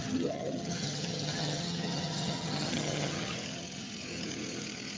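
Lifted mud-bog truck's engine revving under load as it crawls over an obstacle and drives through deep mud, its pitch rising about three seconds in and then holding steady.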